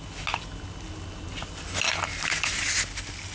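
Rubber-gloved fingers handling a wad of wet steel wire wool on paper towel: a sharp tick about half a second in, then a short run of scratchy crackles past the middle.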